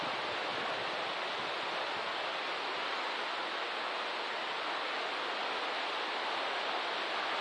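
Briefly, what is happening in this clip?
Steady rush of flowing water, with a few faint ticks scattered through it.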